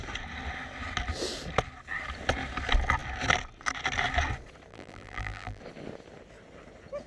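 Rumbling and rattling of a ride over rough ground, with many scattered clicks and knocks; it quietens about six seconds in.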